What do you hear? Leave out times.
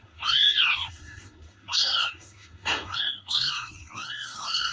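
Several very young kittens mewing over and over: short, high-pitched calls that rise and fall, one after another and often overlapping.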